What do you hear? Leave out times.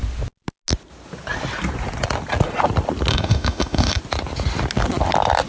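Handling noise from a phone camera being turned on its mount to point down at a desk: scattered clicks, scrapes and rustles.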